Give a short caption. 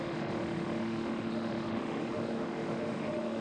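An engine runs at a steady speed, a constant pitched drone over a background of traffic noise.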